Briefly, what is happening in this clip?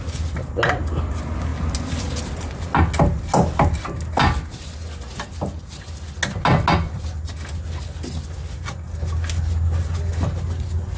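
Scattered metal clinks and knocks from handling a new front CV axle shaft and the wheel hub during fitting.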